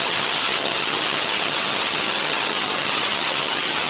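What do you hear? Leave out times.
Waterfall rushing: a steady, even wash of falling water, with no breaks or changes.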